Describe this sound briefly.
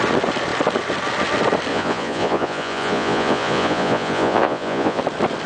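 Motorcycle engine running under way.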